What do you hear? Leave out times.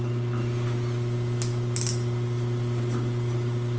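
Scattered light metallic clicks and taps as a large outside micrometer is fitted and adjusted on a steel lathe workpiece, over a steady low machine hum.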